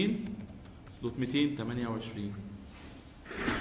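A man's voice speaking, with a computer keyboard typing short runs of keystroke clicks under it.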